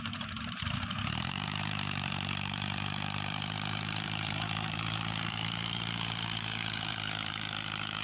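Mahindra Arjun tractor's diesel engine revving up about a second in, then running hard at steady high revs while pulling a trailer through deep, soft sand under heavy load.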